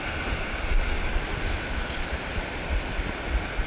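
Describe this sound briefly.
Wind buffeting the microphone over the steady wash of surf on a beach.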